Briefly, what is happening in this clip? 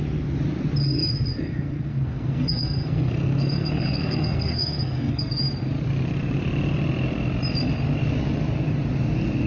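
City street traffic: a steady rumble of car engines idling and moving through an intersection.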